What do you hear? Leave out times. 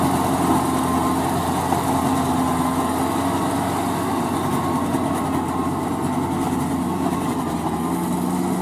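Kubota L4508VN tractor's V2203 four-cylinder direct-injection diesel running steadily under load as it drives a tiller through a flooded field.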